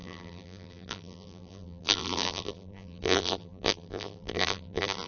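Wet sourdough dough being handled on a table with hands and a dough scraper: a series of short scraping noises, the longest about one and a half seconds in, the rest coming quickly in the second half.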